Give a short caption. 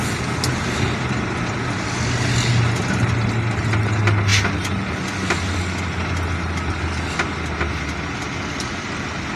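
Engine and road noise heard from inside a moving vehicle. A steady low engine drone shifts in pitch as the speed changes.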